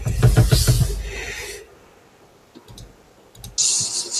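A quick run of computer clicks at a desk, about seven a second, over the first two seconds. A short hiss follows near the end.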